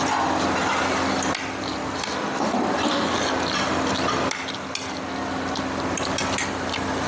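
Metal spoon and fork clicking and scraping on a plate during a meal, in scattered light clinks, over a steady hum.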